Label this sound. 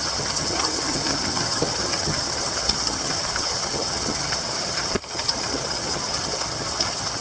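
rain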